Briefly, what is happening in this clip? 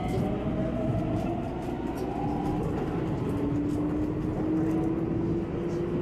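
Keikyu 1000 series (1800 subseries) electric train heard from inside the cab while moving: a steady wheel-on-rail rumble with the traction motor whine rising slowly in pitch as the train picks up speed.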